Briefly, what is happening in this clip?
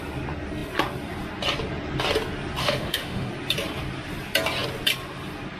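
A metal spatula and a metal spoon scraping and clinking against a large steel wok as glass noodle salad is tossed and mixed.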